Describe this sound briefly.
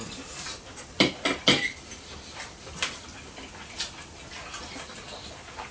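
Forks clinking and scraping against dinner plates as two people eat, in irregular clusters of sharp clinks with quieter stretches between.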